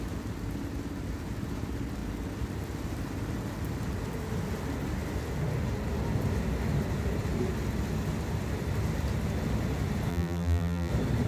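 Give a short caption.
Vintage passenger carriages hauled by a steam locomotive rolling past along a platform: a steady rumble of wheels on the rails that grows louder as the cars pass close.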